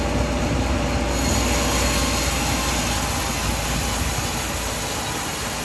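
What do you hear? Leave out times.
Sawmill bandsaw running and cutting through a coconut palm trunk, a steady mechanical din with a few held tones.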